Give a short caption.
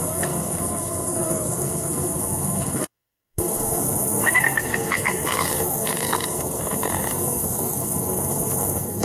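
Swamp ambience.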